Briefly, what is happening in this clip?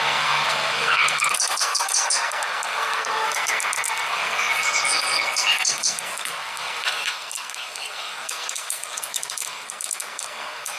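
Scattered sharp clicks and light clinks of small metal parts being handled and fitted, coming in irregular clusters over a faint steady background.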